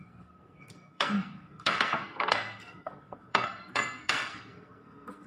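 Ceramic bowls and a metal ladle knocking and clinking against each other and a glass-topped table: about six sharp clatters with a short ring, starting about a second in.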